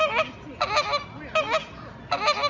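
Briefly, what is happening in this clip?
A group of flamingos honking: about ten short, loud, goose-like calls in quick irregular bouts, some overlapping, from birds standing with necks stretched upright.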